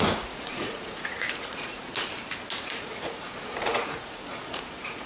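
Domestic cat crunching dry treats: a string of irregular sharp clicks, with a louder knock at the very start.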